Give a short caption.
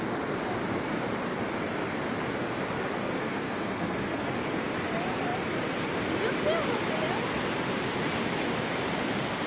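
Niagara Falls' water pouring over the brink and crashing into the gorge below: a loud, steady rush of falling water.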